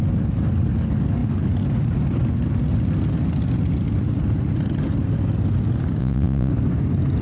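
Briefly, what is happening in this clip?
Engines of a large group of motorcycles, cruisers and sport bikes, riding past in a continuous stream, blending into a loud, steady drone.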